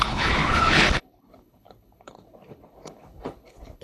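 Cats crunching dry kibble. It is loud and close for about the first second, then after a sudden cut it turns into quieter, scattered crunches.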